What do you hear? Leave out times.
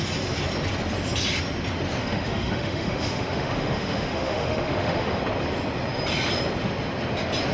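KiwiRail freight train's wagons rolling past, a steady rumble of wheels on rail with several sharp clanks and faint wheel squeal.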